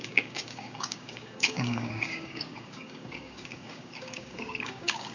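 Close-miked mouth sounds of a person biting into and chewing smoked sausage: soft, wet clicks and smacks scattered through the chewing.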